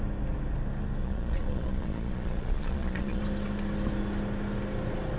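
Steady low machine hum, a constant drone with no change in pitch, like an engine or compressor running at idle.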